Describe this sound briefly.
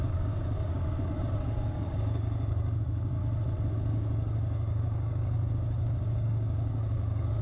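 Harley-Davidson motorcycle's V-twin engine running steadily as the bike rides along at an even speed, a loud, constant low drone.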